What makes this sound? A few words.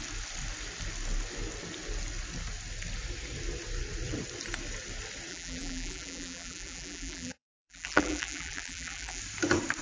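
frying food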